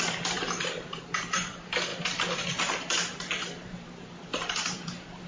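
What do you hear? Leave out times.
Fast typing on a computer keyboard: dense runs of key clicks in bursts.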